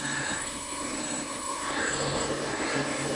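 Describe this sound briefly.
Radio-controlled airboat's motor and propeller running, its pitch rising and falling again and again as the throttle is opened and eased off.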